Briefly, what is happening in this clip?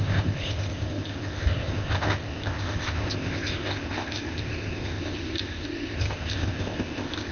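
A steady low mechanical hum runs throughout, with scattered crunching footsteps on snow.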